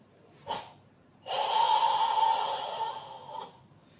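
Forceful Sanchin kata breathing: a short, sharp breath about a second in, then a long, loud, strained exhale pushed from the throat for about two seconds, fading near its end.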